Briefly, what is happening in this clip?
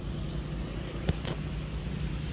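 Motorbikes passing on a road, a steady low engine drone that slowly grows louder.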